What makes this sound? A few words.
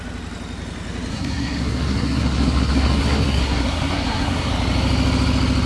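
motorcycle engine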